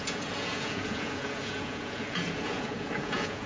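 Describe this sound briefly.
Mutton frying in oil in an aluminium pot, sizzling steadily while it is stirred with a wooden spoon.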